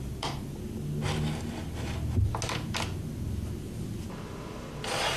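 A few light clicks and knocks as an aluminium mini T-track is fitted in the slot of an MDF jig board, then a rubbing scrape near the end as it slides along the slot.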